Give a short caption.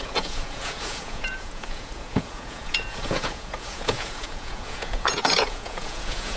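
Butcher's knife working through a whole goat carcass on a wooden table: scattered clicks and taps of the blade against bone and the tabletop.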